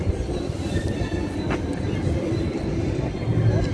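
Steady low rumble of outdoor city ambience, with a faint click a little under two seconds in.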